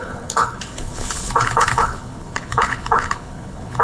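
Light, irregular clicking at a computer, about seven or eight soft clicks over a few seconds, as the moves of an online chess game are stepped back through.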